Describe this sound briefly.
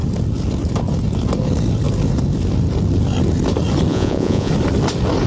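Low, steady rumble of many hooves from a stampeding bison herd, growing slowly louder.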